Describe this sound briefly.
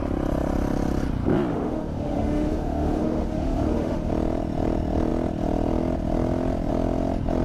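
Yamaha enduro motorcycle engine running and revving up and down while riding a rough track, with rattling and clattering from the bike over the bumps.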